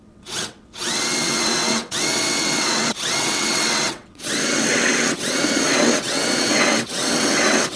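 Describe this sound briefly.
Bosch cordless impact driver working plywood.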